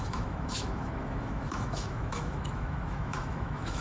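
A handful of short, sharp taps, irregularly spaced about a second apart, over a steady low background rumble.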